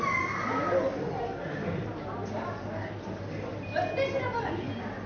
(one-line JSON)
{"title": "Fourni, Griechenland - Seitenstrasse", "date": "2003-05-09 17:11:00", "description": "Am Abend in einer Seitenstrasse. Die Insel ist Autofrei.\nMai 2003", "latitude": "37.58", "longitude": "26.48", "altitude": "13", "timezone": "Europe/Athens"}